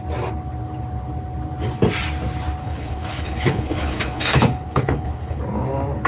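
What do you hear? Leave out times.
Handling noise of a phone being moved about: a low rumble with a few light knocks and clicks.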